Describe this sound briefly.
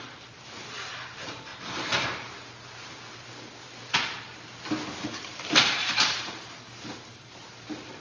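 Irregular metallic clanks, knocks and rattles as a steel shipping crate frame is taken apart around a boxed minibike, over a faint steady low hum.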